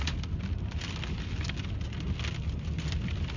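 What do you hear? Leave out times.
Rain pelting a car's windshield and roof: a dense, steady patter of drops over a constant low rumble.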